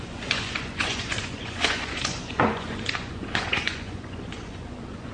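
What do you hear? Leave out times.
Scattered crinkles and clicks of a wrapped chocolate bar's packaging being handled on a table, mixed with quiet chewing.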